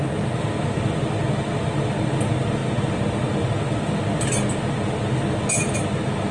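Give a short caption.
Thick curry simmering in a stainless-steel pan: a steady bubbling hiss.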